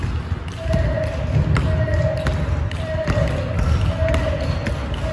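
A basketball being dribbled on a wooden gym floor: sharp bounces, settling from about half a second in into a steady rhythm of roughly two a second, each followed by a short ringing tone, over a steady low rumble.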